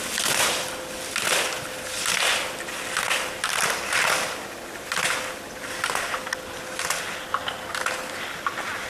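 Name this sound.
skis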